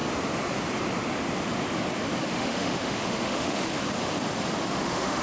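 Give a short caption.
Ocean surf breaking on rocks and washing up a sandy beach.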